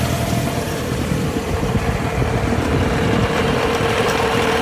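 Small boat's 15 HP outboard motor running steadily at low speed: a steady hum over a low rumble.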